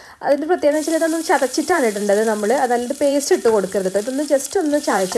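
Chopped ginger, garlic, green chili and curry leaves dropped into hot oil with mustard seeds and urad dal, sizzling from about half a second in. A woman talks over it the whole time.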